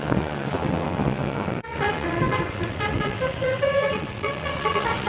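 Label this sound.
bus horn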